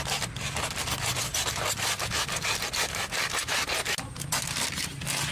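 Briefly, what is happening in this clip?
A knife sawing through crumpled aluminium foil and the foil crinkling as a foil parcel is cut and pulled open: a dense run of rapid scratchy, crackling strokes.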